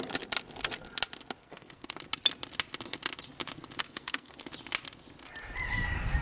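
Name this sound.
rooster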